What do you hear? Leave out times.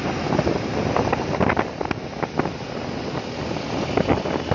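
Wind buffeting the microphone of a rider on a moving motorcycle, in uneven gusts, with the motorcycle's road noise beneath.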